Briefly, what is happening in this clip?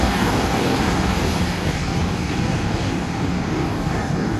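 Fire engine's engine and pump running while a hose line sprays water onto a burned car: a loud, even rumble and rush that grows slowly louder.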